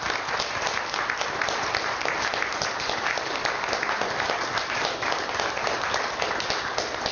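Audience applauding, with many hands clapping at an even level.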